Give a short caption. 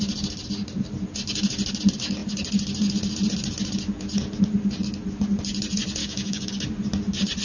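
Art marker tips scratching across paper while colouring in, in runs of quick repeated strokes with short pauses between, over a low steady hum.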